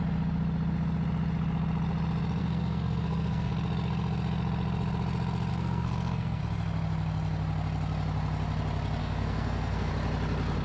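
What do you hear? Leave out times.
A river passenger boat's engine running steadily under way, a low, even drone with water rushing along the hull.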